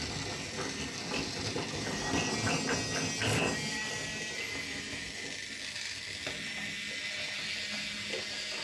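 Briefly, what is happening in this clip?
Small geared motor of a toy train running with a steady whirr and fine ratcheting ticks, broken by a few sharp clicks and knocks.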